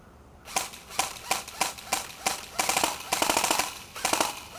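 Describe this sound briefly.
Classic Army MP5A2 battery-powered airsoft electric gun firing at a cell phone.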